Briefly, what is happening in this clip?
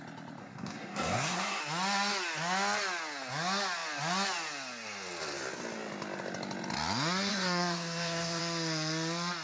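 Husqvarna 390 XP two-stroke chainsaw running and being revved.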